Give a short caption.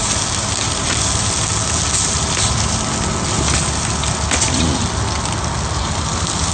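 Chicken breasts sizzling on perforated foil over a charcoal grill: a steady hiss broken by a few sharp pops.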